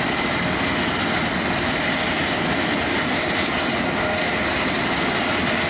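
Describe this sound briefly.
Airbus H135 helicopter running on the ground with its main rotor turning: a steady high turbine whine over a broad rushing noise from the engines and rotor, holding level.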